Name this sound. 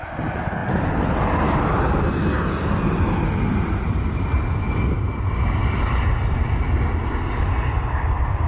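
jet airliner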